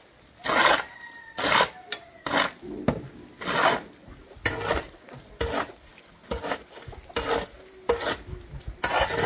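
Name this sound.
shovel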